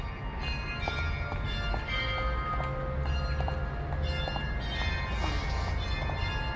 Bergisch Gladbach, Deutschland - Bergisch Gladbach - noon city bells
Outside near the local market place - the sound of a public automatic city bell and the noon church bells. Passengers walking by on the cobblestone pavement.
soundmap nrw - social ambiences and topographic field recordings